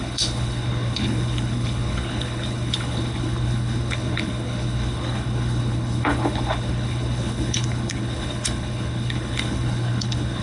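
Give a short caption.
Kawasaki KE100 transmission gears and shafts clinking and clicking against each other and the crankcase as the gear cluster is worked loose and lifted out by hand: scattered sharp metallic clicks.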